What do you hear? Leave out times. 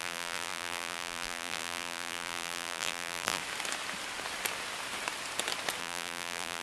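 Light rain (drizzle) falling steadily: an even hiss with scattered sharp ticks of single drops hitting a surface.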